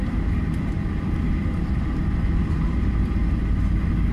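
Cabin noise of a Boeing 737 taxiing: a steady low rumble from the jet engines and the rolling aircraft, with a faint steady whine above it.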